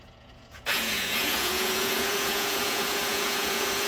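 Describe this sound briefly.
Motor-driven crankshaft polisher running an abrasive belt on the journals of a camshaft turning in a lathe. It spins up at once and runs with a steady hum and an even hiss.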